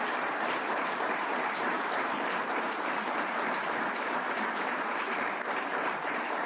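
Audience applauding steadily in a conference room, dying away at the end.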